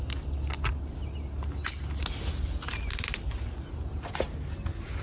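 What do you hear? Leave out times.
Keyless chuck of a cordless drill clicking as it is tightened by hand onto a tube-swaging bit: a few separate clicks.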